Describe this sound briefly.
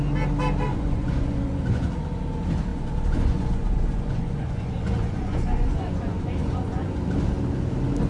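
Interior of a Volvo B5LH hybrid double-decker bus on the move.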